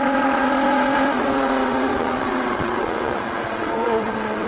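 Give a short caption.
Yamaha R6 sport bike's inline-four engine running at high revs under way.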